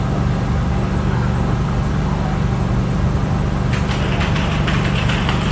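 A steady low hum of an idling engine. From about three and a half seconds in, a run of light clicks and rustling sits on top of it.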